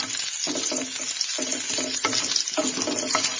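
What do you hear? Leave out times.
Crushed garlic and fenugreek seeds sizzling in hot oil in a nonstick pan, stirred with a wooden spatula that clicks and scrapes against the pan again and again.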